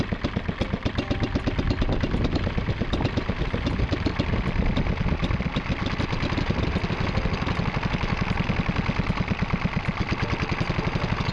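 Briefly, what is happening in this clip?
1.5 hp Fairbanks-Morse type Z 'salt block' hit-and-miss stationary engine running steadily, with an even, regular beat.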